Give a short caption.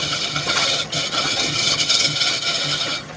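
Wood lathe turning a horse chestnut (tochi) bowl: a long steel turning tool cuts into the spinning wood in several long stretches of high hiss. Between cuts come sharp knocks of steel tools being handled, over a low steady hum.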